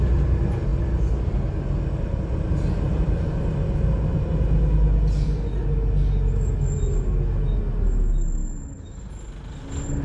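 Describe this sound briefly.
Volvo B7TL bus's six-cylinder diesel heard from inside the bus.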